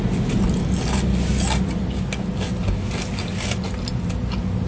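Someone eating a fast-food sandwich in a car: scattered light crinkles and clicks from handling the wrapper while eating, over a steady low hum in the car's cabin.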